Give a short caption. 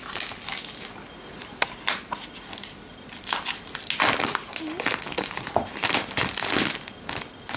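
Clear plastic shrink-wrap being torn and peeled off a phone's retail box, crinkling and crackling in irregular short bursts.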